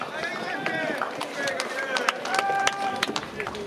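Voices calling out in long, drawn-out tones, mixed with many sharp clicks.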